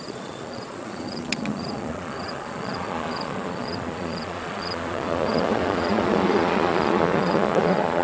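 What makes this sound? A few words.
outdoor ambience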